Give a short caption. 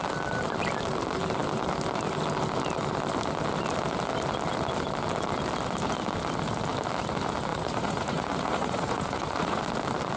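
Steady rain falling on a shallow river, a dense, even hiss of countless small drop impacts on the water.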